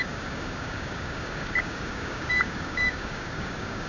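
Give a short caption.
Metal detector giving five short high beeps at one steady pitch, signalling metal in or near the dug hole.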